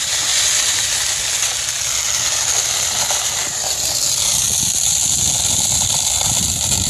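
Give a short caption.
Crushed gravel pouring and sliding off a tipped wheelbarrow into a drainage trench.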